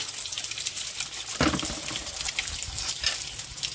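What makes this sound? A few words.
water pouring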